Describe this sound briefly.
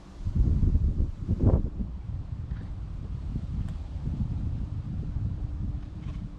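Gusty wind buffeting the camera microphone as a low rumble.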